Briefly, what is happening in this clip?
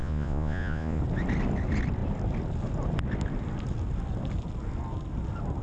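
Heavy wind buffeting the helmet camera's microphone as a bicycle speeds downhill on a wet road in wind and rain, a loud, steady low rumble.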